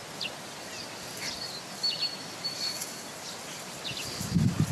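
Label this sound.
birds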